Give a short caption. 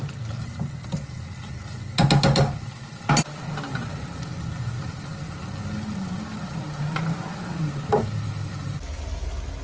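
A curry frying in a pan, sizzling, while a utensil stirs and scrapes through it with frequent sharp clinks against the pan.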